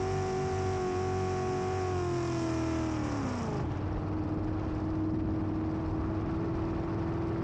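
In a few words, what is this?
boat engine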